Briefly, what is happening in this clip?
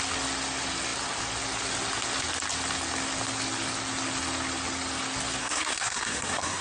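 Chicken, spinach and sun-dried tomatoes simmering in a frying pan with a steady low sizzle, while mini gnocchi are dropped in by hand with a few light ticks.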